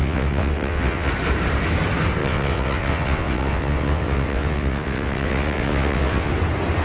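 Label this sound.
freight train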